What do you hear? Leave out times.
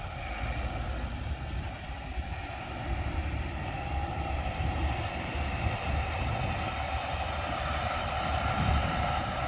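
International DT466 7.6-litre straight-six diesel of a 1998 International 4900 truck running, a continuous rumble that swells and eases slightly in level.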